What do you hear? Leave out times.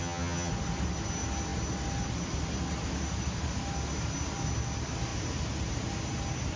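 T-type baby diaper making machine running at production speed: a loud, steady mechanical din from its rollers, conveyors and cutting units, with steady high-pitched whines over it.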